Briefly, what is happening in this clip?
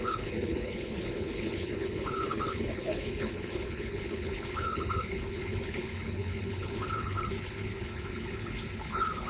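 Caged zebra dove (perkutut) calling.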